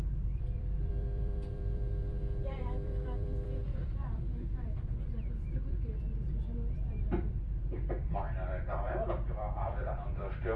Hamm, main station - defective train, 1h late, waiting
Hamm, Hauptbahnhof, main station. the train can't continue because of an electrical defect. doors are open, people waiting in and outside, making phone calls, talking, ideling. a train passes at the opposite track. a strange periodic hum from a hidden control panel indicates malfunction.
(tech note: Olympus LS5, OKM2, binaural.)